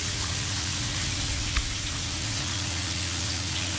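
Koi tank water splashing and bubbling from the filter's waterfall outflow and air stones in the fry net, over a steady low hum. A single brief knock about two seconds in.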